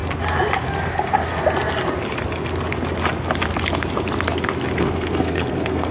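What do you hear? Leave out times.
Puppies eating: scattered small clicks and smacks of chewing and nosing at food, with a few faint squeaky whines.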